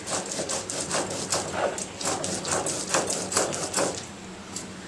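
Stone muller rubbed back and forth over wet-ground poppy seeds on a stone grinding slab (Bengali shil-nora): rhythmic scraping strokes, about four or five a second, starting a little under half a second in and stopping about four seconds in.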